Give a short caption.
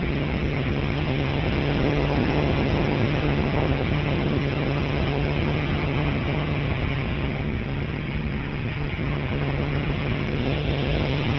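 Airflow rushing over the onboard camera of a 3.6 m RC glider in flight.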